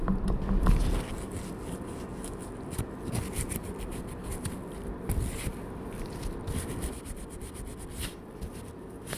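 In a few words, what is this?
nail wipe and file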